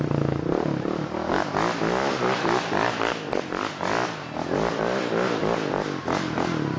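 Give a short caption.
Yamaha Raptor 700R quad's single-cylinder engine running at a steady pitch.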